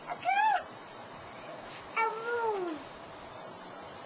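A young child's wordless, high-pitched vocal calls: a brief squeal about half a second in, then a longer call that slides downward in pitch about two seconds in.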